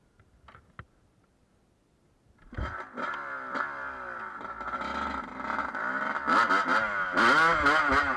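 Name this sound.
dirt bike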